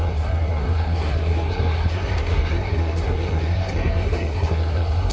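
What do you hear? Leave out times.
Wheeling & Lake Erie diesel locomotives passing close by, their engines running with a deep, steady low rumble, with sharp clicks repeating throughout.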